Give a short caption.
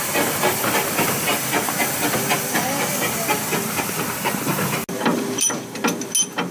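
Narrow-gauge steam locomotive hissing steam steadily.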